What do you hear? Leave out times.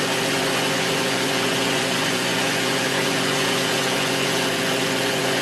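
Quicksilver ultralight's engine and propeller droning at a steady, unchanging pitch in level flight, over a constant hiss of rushing air.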